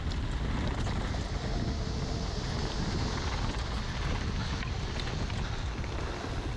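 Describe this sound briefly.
Wind rushing over an action camera's microphone as a downhill mountain bike runs fast down a dirt and dry-grass track, with tyre noise on the ground and a few sharp knocks and rattles from the bike.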